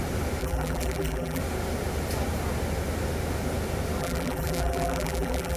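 City bus engine running steadily, heard from inside the cabin, a constant low hum while the bus waits with little or no movement; a few light cabin rattles and clicks about half a second in.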